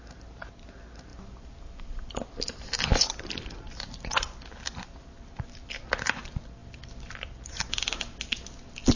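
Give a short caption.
Close-miked eating of octopus: wet chewing, sucking and biting on the tentacles, heard as many sharp, irregular clicks and smacks.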